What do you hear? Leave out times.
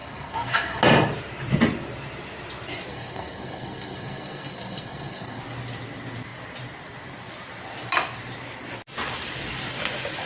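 Zucchini fritters sizzling as they shallow-fry in oil in a pan, with scattered knocks and scrapes of a utensil against the pan as they are turned.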